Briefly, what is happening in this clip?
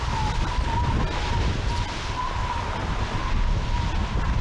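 Wind buffeting the microphone and water rushing past the hulls of an F18 racing catamaran sailing fast under spinnaker.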